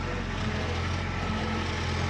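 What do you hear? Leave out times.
Compact tractor engine running steadily under way as the tractor drives along a rough trail.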